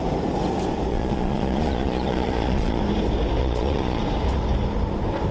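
A DAF CF diesel truck hauling a loaded car-transporter trailer driving past, with a steady low engine rumble and road noise. The sound cuts off suddenly near the end.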